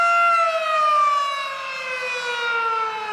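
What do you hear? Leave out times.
Federal Signal Model 5 electromechanical warning siren sounding a wail.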